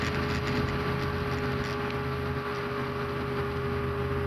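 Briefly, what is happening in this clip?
Mercury 200 HP Saltwater Series EFI outboard running at speed with a steady engine tone over rushing water and wind.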